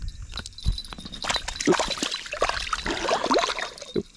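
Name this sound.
water splashing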